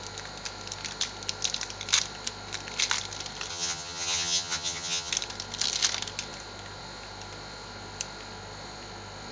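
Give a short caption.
Steady low hum of the ice pan machine's refrigeration unit.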